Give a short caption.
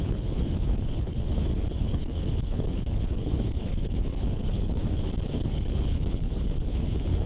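Wind buffeting an outdoor nest-cam microphone: a loud, steady rumble with a constant high hiss above it.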